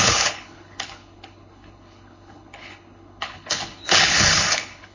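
Cordless drill spinning the pan bolts out of a 727 automatic transmission's oil pan in two short bursts, one at the start and one about four seconds in, with a few light clicks between.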